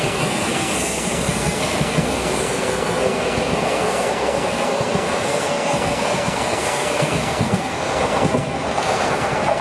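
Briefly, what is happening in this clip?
Odakyu 50000 series VSE Romancecar and a commuter train passing each other on neighbouring tracks: the rumble of wheels on rail.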